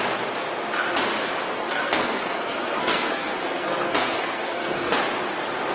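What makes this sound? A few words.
forging hammer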